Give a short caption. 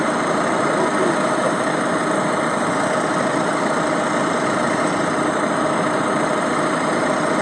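Vehicle engine idling steadily while stationary.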